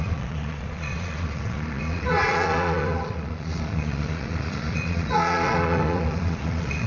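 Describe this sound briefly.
Diesel freight locomotives, led by a Canadian National unit, sounding the horn for a grade crossing in the standard long, long, short, long pattern.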